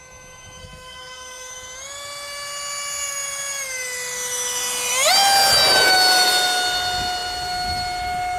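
The twin 70 mm electric ducted fans of a model Boeing 737 MAX 8 whine steadily on approach. A little past halfway the whine rises sharply in pitch and loudness as the throttle is opened to abort the landing and go around. A rush of air swells loudest as the plane passes close, then eases as it climbs away.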